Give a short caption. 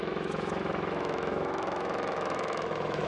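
Agusta-Westland Apache AH.1 attack helicopter flying a display manoeuvre: loud, steady rotor and twin turboshaft engine noise, with its pitch bending as it moves.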